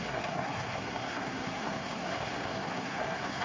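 Tracked mobile wood chipper running steadily under load, its engine and chipping drum working through logs.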